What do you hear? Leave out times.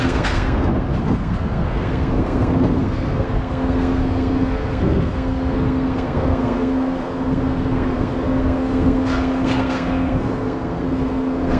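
Steady mechanical hum with rushing air from the barn's ventilation fans, which pull outside air in through the opened fan louvers. A few brief knocks and scrapes come as the insulation batts are handled and fitted behind the louver.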